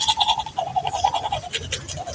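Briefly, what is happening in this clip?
Teeth being brushed with a toothbrush.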